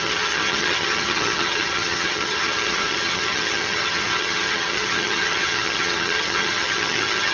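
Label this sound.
blender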